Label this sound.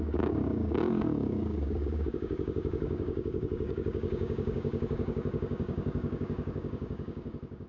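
motorcycle exhaust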